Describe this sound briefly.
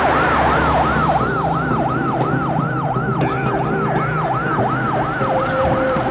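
Police car siren: one long falling wail.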